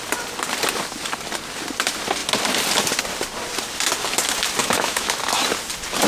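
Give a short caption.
Leaves, grass and twigs rustling and snapping as people push through dense undergrowth on foot, an irregular run of crackles and swishes.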